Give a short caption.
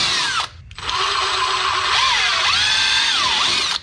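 Cordless impact driver driving screws for a garage door safety-sensor bracket.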